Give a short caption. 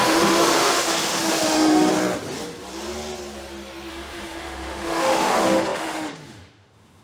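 Pro Mod drag car engine revving hard through a burnout, the rear tyres spinning and smoking.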